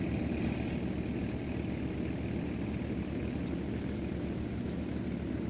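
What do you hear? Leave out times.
Threshing machine driven by a Mahindra diesel tractor, running steadily under load as dry crop is fed into it. The engine's running and the machine's drum noise blend into one loud, even sound.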